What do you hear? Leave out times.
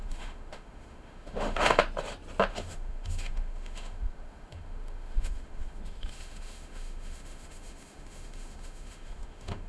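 Trading cards being handled: glossy baseball cards slid and flicked one behind another through a stack.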